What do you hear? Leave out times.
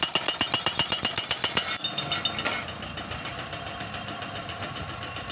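DDIPL DD950B crash barrier post driver's hammer pounding a guardrail post into the ground with rapid, even blows over the machine's running engine.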